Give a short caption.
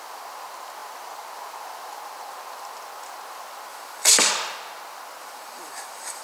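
A pistol crossbow firing.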